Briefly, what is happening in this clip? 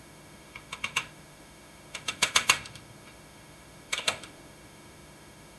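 Hammer tapping a steel pin punch held in a scale's mechanism, sharp metallic taps in five short groups of two to five.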